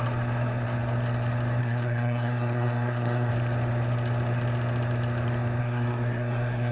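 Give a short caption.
Chain-drive garage door opener running on a test after its chain was re-seated on the drive gear. The motor hums steadily and the chain and trolley run along the rail as the door travels. The sound starts just after a brief silence and holds evenly throughout.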